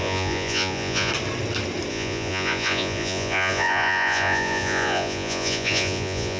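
A rooster crowing once, one pitched call of about a second and a half that drops in pitch at the end. Light clicks of chopsticks and tongs against plates come and go around it.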